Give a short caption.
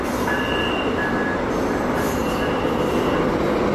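VIA Rail passenger train passing over a rail overpass.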